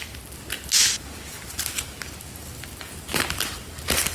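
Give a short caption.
Thin plastic wrapping crinkling and tearing as hands peel it off soft clay pieces.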